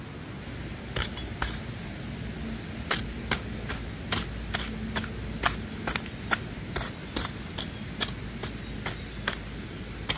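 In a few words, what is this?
tapping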